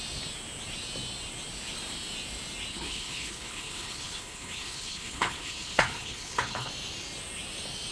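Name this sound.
cicada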